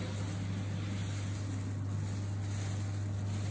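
Aluminium foil crinkling and rustling as it is folded and crimped around a roast pork knuckle. Under it runs a steady low machine hum.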